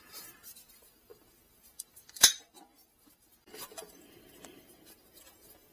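Small workshop handling noises while a rubber fuel line is routed and fitted on the carburetor: a few light clicks and one sharp snap about two seconds in, then faint rustling.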